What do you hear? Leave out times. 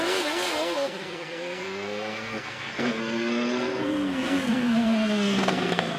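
IndyCar race cars with 2.2-litre twin-turbo V6 engines and the 2024 hybrid energy-recovery system at speed on a road course, at full racing volume. The engine note drops through downshifts under braking and climbs again through the gears, over and over, with two long sweeps down and back up.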